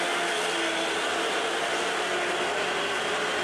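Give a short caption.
Heavy diesel traffic on a steep uphill grade: a Hino coach and a tanker truck running their engines under load, a loud steady drone with faint engine tones in it.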